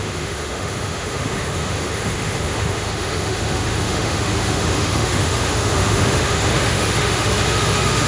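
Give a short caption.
Old military jeep's engine running under way.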